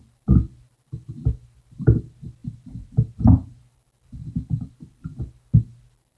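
A string of irregular, low, dull knocks and clunks as a pair of pliers turns a Teflon-taped threaded fitting into a plastic prefilter cover, the knocks bunched unevenly with short pauses between them.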